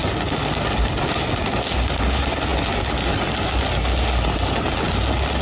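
Bamboo colour sparkler burning: a faint hiss with many small, scattered crackles, over a low rumble.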